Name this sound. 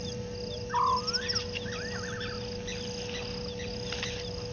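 bird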